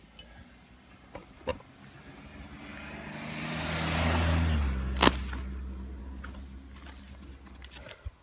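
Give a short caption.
Hatchet chopping through the roots of a Kaizuka juniper stump.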